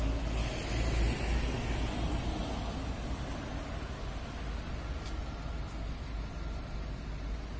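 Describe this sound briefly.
Road traffic passing on a busy street, cars, vans and trucks, with a steady low rumble.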